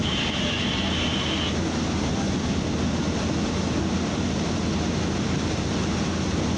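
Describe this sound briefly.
Diesel locomotive running, heard from inside its cab: a loud, steady engine drone with running noise.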